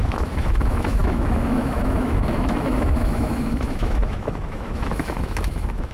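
Mountain bike rolling fast down a dirt singletrack: a steady rumble of tyres and wind on the rider-mounted microphone, with short knocks and rattles from the bike over bumps and roots.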